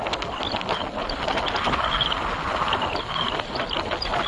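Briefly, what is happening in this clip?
Wind buffeting the microphone of a moving motorbike, a steady rushing rumble broken by many short crackling gusts.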